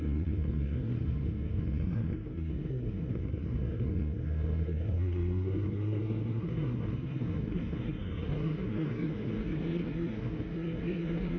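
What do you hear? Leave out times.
Motorcycle engine pulling away and accelerating in a group of sport bikes, heard from the moving bike with wind rush on the microphone.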